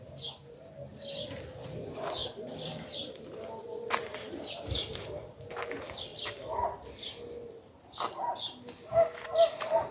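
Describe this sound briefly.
Small birds chirping again and again, with a dove cooing now and then.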